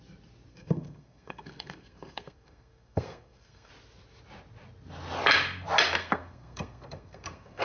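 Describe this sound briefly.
Walnut table parts, wooden clamp blocks and bar clamps being handled on a workbench during a glue-up: scattered knocks and rubbing of wood on wood and on the bench top.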